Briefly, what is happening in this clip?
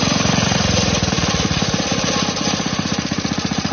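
Rebuilt 1947 Clinton single-cylinder air-cooled engine running on its first start-up after the rebuild.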